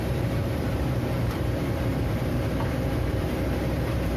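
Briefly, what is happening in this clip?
Amphibious Hitachi Zaxis 130 excavator working: the diesel engine runs steadily under load with a steady whine over a low rumble.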